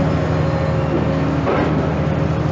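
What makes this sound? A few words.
building collapse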